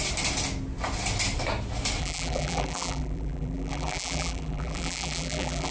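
Recoil pull-starter on a 139 cc overhead-valve lawn mower engine being yanked again and again, the cord rasping out in short strokes about once a second with a sharp click about three seconds in. The engine turns over but does not catch.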